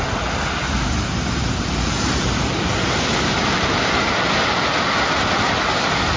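Ocean surf breaking against rocks and washing up over a pebble beach: a continuous rush of foaming water that swells about a second in and stays up.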